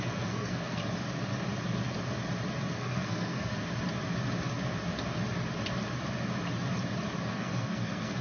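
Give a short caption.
Chopped garlic sautéing in hot oil in a wok, a steady sizzle, over a steady low hum.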